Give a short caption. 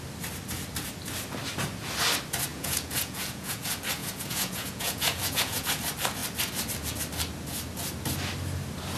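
A paintbrush's bristles stroking paint along the wood of a chair's arm rail.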